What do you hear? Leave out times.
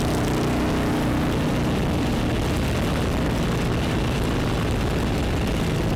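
Cruiser motorcycle riding at road speed: the engine runs steadily with wind rushing over the microphone.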